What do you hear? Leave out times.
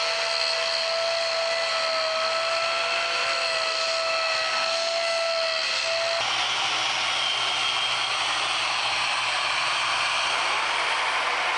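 Hand-held electric carving power tools running continuously with a steady, slightly wavering high whine as they cut and grind into wood.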